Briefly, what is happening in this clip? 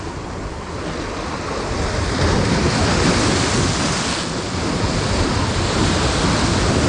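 Sea waves breaking and washing over shoreline rocks.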